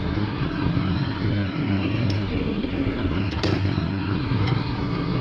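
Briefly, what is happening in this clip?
Steady fan-like hum and hiss.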